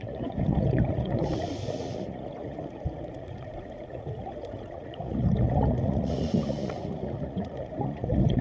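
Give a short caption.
Scuba diver breathing through a regulator underwater.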